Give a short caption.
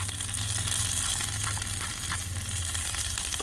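Food sizzling in a small iron wok as it is stir-fried, with a spatula clicking and scraping against the metal now and then.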